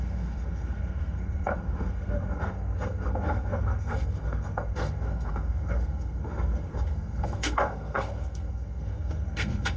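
Scattered light clicks and knocks as a polyurethane Sumo Springs bumper is handled and pushed up into place against its steel bracket under the chassis, the sharpest knock about seven seconds in, over a steady low rumble.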